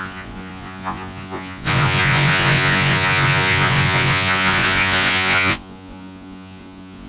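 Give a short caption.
Food deep-frying in bubbling oil, crackling with scattered pops.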